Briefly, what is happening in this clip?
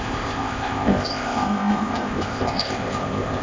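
Interior running sound of a 209 series 3000 electric train's motor car, with the Mitsubishi GTO VVVF inverter and traction motors whining in several tones that fall slowly in pitch as the train slows, over a steady rumble of the wheels and a few faint clicks.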